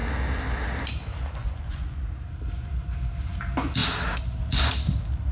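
Butane torch lighter's jet flame hissing, cutting off with a click about a second in; then two sharp clicks of the torch's ignition about four and five seconds in, each followed by a brief hiss of flame.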